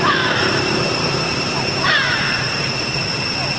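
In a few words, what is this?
animal call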